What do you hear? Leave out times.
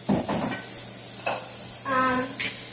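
Food frying in a pan on the stove, a steady sizzling hiss.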